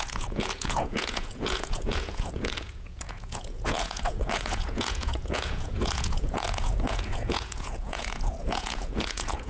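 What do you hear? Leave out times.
Close-miked chewing of raw basmati rice: dense, rapid crunching of the hard dry grains between the teeth, with three short pauses.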